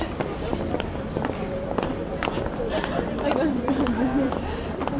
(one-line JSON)
{"title": "Bratislava I Slovenská republika - vendor of bratislava's big issue 'nota bene'", "date": "2012-11-10 19:02:00", "description": "Actually this guy used to be a well known street vendor of all kinds of newspapers in Bratislava, well known especially for his characteristic chant.", "latitude": "48.14", "longitude": "17.11", "altitude": "144", "timezone": "Europe/Bratislava"}